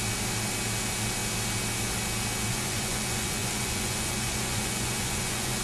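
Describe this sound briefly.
A steady, unchanging machine drone: an even hiss over a constant low hum, with a couple of fixed high whining tones.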